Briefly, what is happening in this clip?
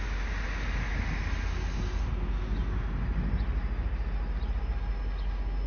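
Diesel locomotive running as it slowly approaches, over steady low traffic and industrial noise.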